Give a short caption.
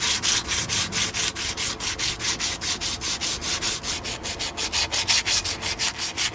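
Sandpaper rubbed by hand over a primed metal stapler handle.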